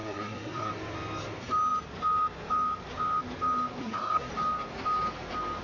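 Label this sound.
reversing alarm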